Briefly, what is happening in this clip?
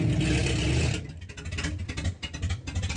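Stuck Dodge truck's engine running at a held, raised rev.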